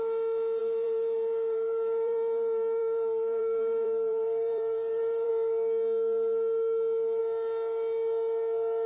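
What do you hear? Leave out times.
ACA P-15 rotating outdoor warning siren sounding a steady tone, the tornado drill alert signal.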